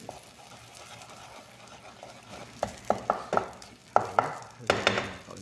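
Egg omelette frying in a pan with a low sizzle, then a spatula scraping and tapping against the pan several times in the second half, the scrapes being the loudest sounds.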